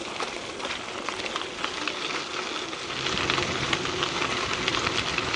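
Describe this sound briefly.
Mountain bike tyres rolling and crunching over a gravel trail.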